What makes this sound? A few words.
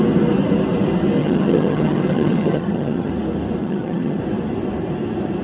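machine hum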